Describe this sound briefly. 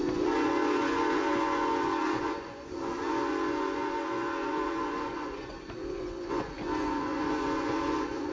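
Chinese-built steam locomotive No. 3025 leaving with its train.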